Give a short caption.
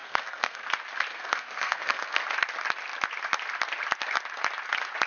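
Audience applauding steadily, many hands clapping at once.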